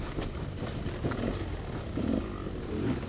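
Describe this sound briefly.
Two-stroke Rieju MR300 enduro motorcycle engine under way, revving up and falling back repeatedly as the throttle is worked on and off, heard from on board the bike.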